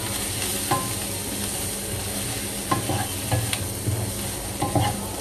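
Paneer, onions and capsicum sizzling in oil in a non-stick wok while a wooden spatula stirs them, with a few sharp taps and scrapes of the spatula against the pan.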